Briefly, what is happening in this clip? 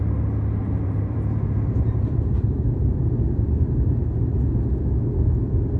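Airbus A320 cabin noise in flight: the steady rumble of the jet engines and the airflow past the fuselage.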